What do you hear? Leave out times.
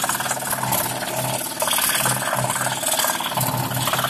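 Scroll saw running, its reciprocating blade cutting fretwork in thin plywood.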